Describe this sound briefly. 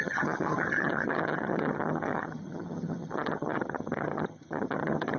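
Gusty dust-storm wind buffeting the microphone, rising and falling.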